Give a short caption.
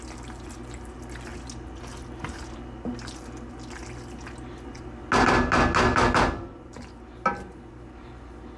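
Wooden spoon stirring thick, creamy pasta and chicken in a pan: soft wet squelching with scattered light knocks of the spoon against the pan.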